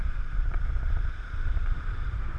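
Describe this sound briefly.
Wind buffeting the microphone of a camera on a moving motorbike, with the motorbike's engine running steadily underneath.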